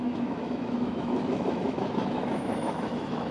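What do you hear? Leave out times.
Freight train's intermodal well cars rolling past, a steady rumble and clatter of steel wheels on rail.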